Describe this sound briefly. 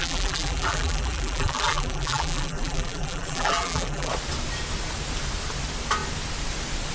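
Irregular clicks and light clinks of small hardware and the metal front panel being handled on a workbench, with a few louder knocks.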